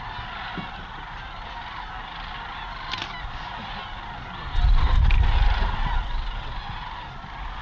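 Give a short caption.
A large flock of sandhill cranes calling, their many overlapping rolling calls blending into a steady chorus.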